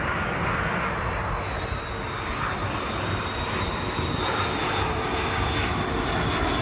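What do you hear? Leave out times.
Airbus A330 twin-jet airliner on final approach with gear down, its jet engines' roar and high whine building as it comes in low and passes close. The whine slowly drops in pitch.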